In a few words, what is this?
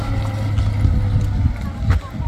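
truck engine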